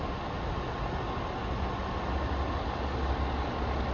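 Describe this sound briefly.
Scania G440 tractor unit's 13-litre straight-six diesel idling steadily.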